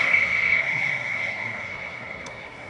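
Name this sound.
whistle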